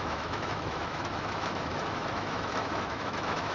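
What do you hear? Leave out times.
Heavy rain beating on a car's roof and windscreen, heard from inside the moving car as a steady, dense hiss, with the car's tyre and road noise beneath it.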